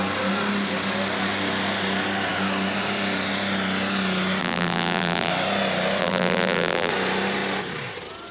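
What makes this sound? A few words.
tractor engine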